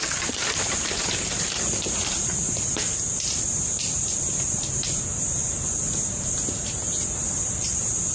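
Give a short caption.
A steady high-pitched chorus of insects, with scattered sharp clicks and knocks now and then over it.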